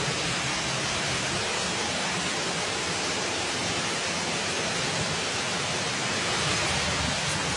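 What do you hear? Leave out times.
Steady hiss of an open wood fire with pork roasting over it, the fat sizzling.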